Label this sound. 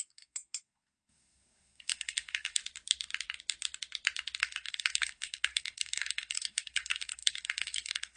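mechanical keyboard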